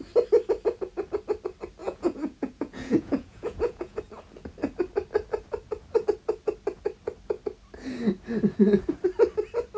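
A person laughing in rapid, rhythmic bursts of short pulses, about six a second, with a brief pause about three and a half seconds in.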